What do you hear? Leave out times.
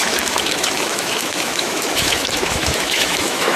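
Fish balls frying in a wok of hot oil.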